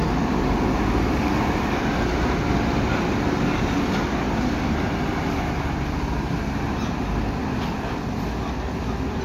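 Steady engine and road noise of heavy diesel vehicles crawling over a rough dirt road, with a loaded truck's engine running close by.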